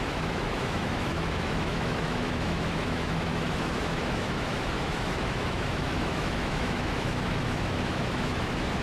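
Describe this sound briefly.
Steady, unbroken rush of falling water from a waterfall, an even hiss across all pitches with a low rumble underneath.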